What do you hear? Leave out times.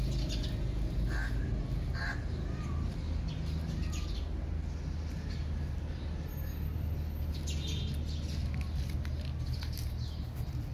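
Birds chirping now and then over a steady low rumble.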